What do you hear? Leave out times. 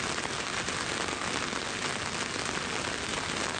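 Steady rain falling on foliage: an even hiss of drops with no breaks.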